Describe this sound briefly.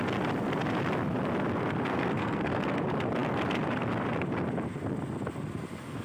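Wind rushing over the microphone of a moving vehicle, loud and steady.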